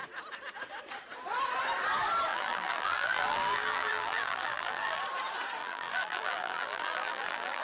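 Studio audience laughing, swelling into loud, sustained laughter about one and a half seconds in.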